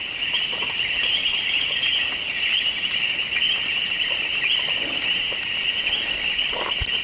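Dense chorus of small frogs calling without a break, a steady high-pitched trilling mass of voices set off by rain after a dry spell. Near the end there are two brief clicks.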